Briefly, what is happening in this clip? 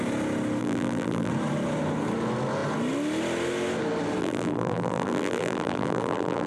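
Lifted mud truck's engine running hard as its tractor tires churn through a mud pit, with the hiss of spraying mud and water.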